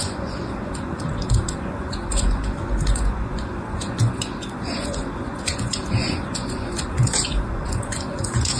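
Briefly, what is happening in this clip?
Small blade cutting into a dry, crumbly bar of soap.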